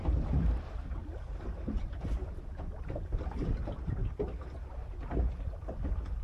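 A small boat at anchor: water slapping irregularly against the hull, with wind rumbling on the microphone. The loudest slap comes about half a second in.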